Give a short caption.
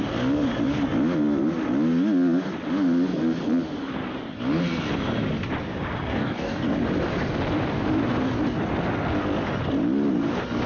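KTM 450 SX-F motocross bike's single-cylinder four-stroke engine at race pace on a dirt track, its revs rising and falling quickly as the rider works the throttle through the gears.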